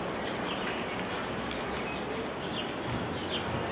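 Outdoor ambience: a steady background hiss with short, high bird chirps and ticks scattered throughout.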